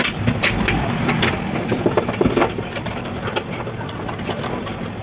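Hand screwdriver turning screws through a wall-mounting bracket into a tiled wall: a handful of sharp clicks and creaks in the first three seconds, then quieter working sounds.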